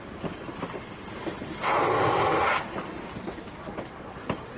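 Train wheels clicking over rail joints beneath a moving car, with a low running rumble. About two seconds in there is a loud rushing hiss that lasts about a second, then stops abruptly.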